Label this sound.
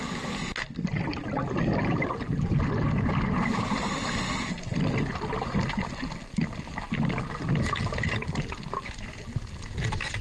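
scuba regulator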